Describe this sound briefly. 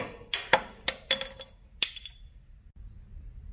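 A metal bar-style bottle opener clinks against a glass beer bottle and its crown cap as the cap is worked off.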